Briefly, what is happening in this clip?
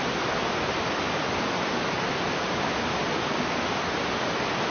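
Steady, even rush of a small river waterfall, water pouring over a low ledge of rocks and churning into the pool below.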